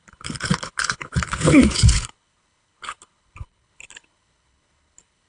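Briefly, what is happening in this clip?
Cardboard and packaging being rummaged through and handled.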